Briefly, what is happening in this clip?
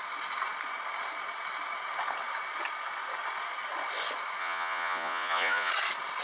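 A person eating fried takeout food.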